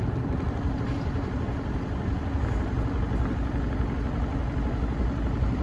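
Front-loading washing machine on its spin cycle, the drum spinning at high speed with a steady low hum and rumble.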